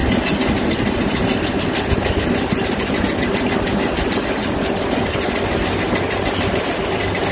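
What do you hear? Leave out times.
Rope-making machinery in a plastic rope factory running steadily, with a fast, even mechanical beat.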